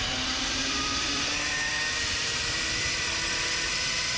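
Zipline trolley's pulleys whining along the steel cable, the whine slowly rising in pitch as it picks up speed, with rushing wind buffeting the microphone.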